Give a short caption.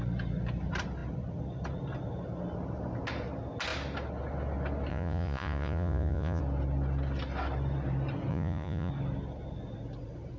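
Plastic snap clips of an Acer Z1402 laptop's case clicking and cracking one at a time, at irregular intervals, as the case halves are pried apart by hand.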